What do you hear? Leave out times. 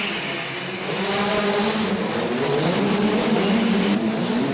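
Several small motocross bike engines, two-strokes among them, revving up and easing off as the bikes ride round a dirt track inside a hall, their overlapping notes rising and falling in pitch. The sound cuts in suddenly after a moment of silence.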